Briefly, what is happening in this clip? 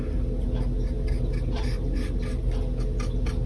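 Soft scratching and ticking of a small round paintbrush stroking and dabbing acrylic paint onto a wooden panel, over a steady low hum.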